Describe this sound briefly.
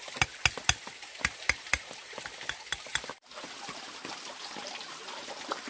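Water trickling steadily.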